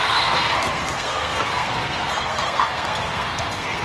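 Volleyballs bouncing and thudding on a gym floor amid the steady chatter of players and spectators, with one sharper thud about three seconds in.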